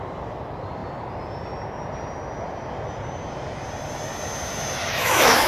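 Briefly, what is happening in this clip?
Electric ducted-fan jet whine from a Freewing F-15 RC model, its high pitch rising and falling with throttle.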